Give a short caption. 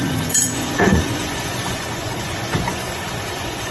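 Chicken pieces sizzling in a frying pan as they are stirred with a wooden spatula.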